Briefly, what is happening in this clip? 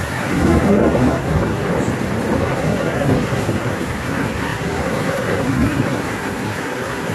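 Thunderstorm.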